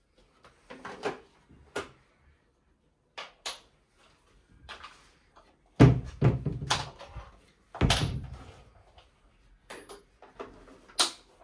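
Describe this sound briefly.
Doors of an IKEA wardrobe being opened and closed by hand: a run of light clicks and knocks.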